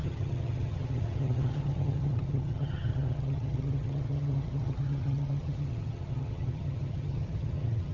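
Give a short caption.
A steady low hum, like a motor running.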